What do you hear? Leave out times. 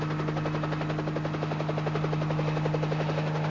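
Small crop-spraying helicopter, fitted with spray booms, running close by: a rapid, even rotor beat over a steady engine hum.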